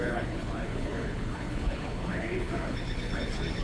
vancouver, granville island, emily carr institute, cafe
students in the evening at the emily carr art institute cafe
soundmap international
social ambiences/ listen to the people - in & outdoor nearfield recordings